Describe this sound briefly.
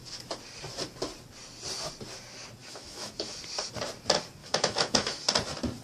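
Close rustling and rubbing handling noise with scattered sharp clicks and knocks.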